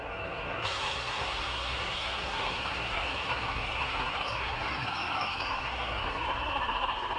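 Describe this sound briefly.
Diesel locomotives working trains at low speed, engines running.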